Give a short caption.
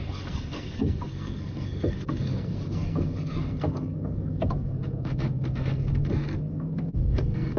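Baitcasting reel being cranked steadily, a mechanical whirring with scattered clicks and knocks, as a hooked fish is reeled in.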